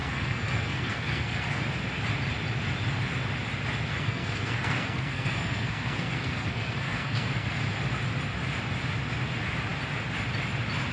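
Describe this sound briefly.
Freight train of flat wagons loaded with steel coils rolling steadily past, a continuous rolling noise of wheels on rail with faint ticks from the rail joints.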